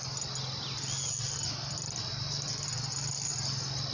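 Crickets chirring in a steady, high-pitched drone.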